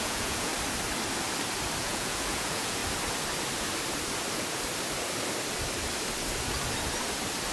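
Steady, even rush of falling water from a waterfall and small cascades tumbling over boulders.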